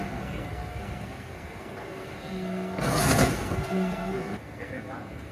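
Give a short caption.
Refuse collection lorry with a hydraulic crane lifting an underground bin, its engine and hydraulics giving a steady hum that comes and goes.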